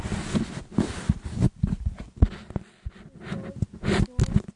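Phone microphone handling noise: rubbing and scraping against the mic with irregular knocks and thumps as the phone is moved about. It cuts off suddenly near the end.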